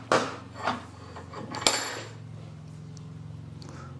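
Metal clinks and clanks from a steel bench vise being wound in to press a universal joint bearing cap out of a prop shaft yoke, with sockets as press pieces. There are several clanks in the first two seconds, the loudest a sharp, ringing metallic clink about two seconds in, then a steady low hum.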